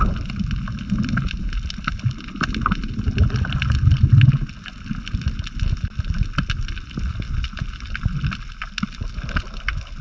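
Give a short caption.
Underwater audio from a diver's camera: muffled low rumbling and sloshing of water moving around the camera housing, under a faint steady high whine.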